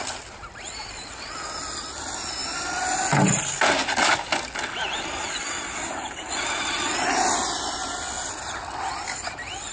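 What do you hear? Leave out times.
Traxxas Slash RC truck making repeated runs on asphalt: the whine of its motor and the hiss of its tyres swell and fade as it passes.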